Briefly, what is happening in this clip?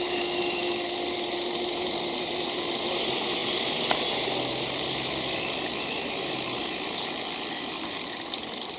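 City street traffic heard from a moving bicycle.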